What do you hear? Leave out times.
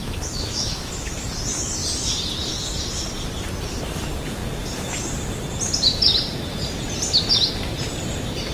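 Forest birds calling and singing, many short chirps and whistles over a steady outdoor background hiss.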